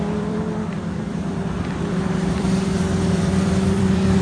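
A motor vehicle's engine running with a steady hum that grows louder toward the end.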